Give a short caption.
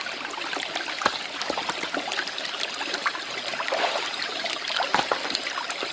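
A dog wading through shallow water, splashing step by step, over a steady high-pitched background whine.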